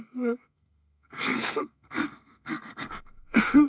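A person crying: sobbing wails and gasping, breathy sobs, with a short silence about half a second in.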